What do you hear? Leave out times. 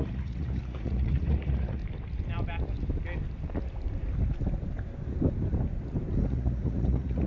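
Sea water sloshing and splashing around a waterproof action camera sitting at the waterline, with wind on the microphone.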